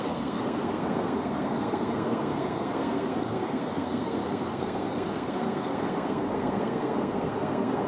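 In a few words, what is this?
bullet train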